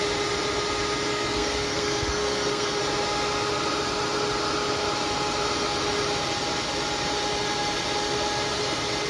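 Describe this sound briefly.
Foxconn cooling fan, capable of 3800 rpm, running in a PC case.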